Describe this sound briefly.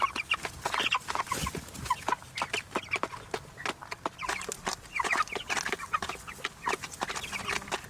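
A flock of young broiler chickens peeping and clucking with many short, high calls, amid a constant run of sharp ticks.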